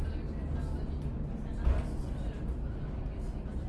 Praha, Petřín funicular
compete ride downwards
Prague-Prague, Czech Republic, 22 June 2011